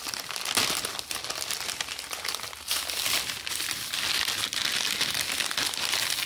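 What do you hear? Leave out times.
Plastic mailer bag and its wrapping crinkling and rustling as hands dig into it and pull books out. There is a constant crackle with a few sharper snaps.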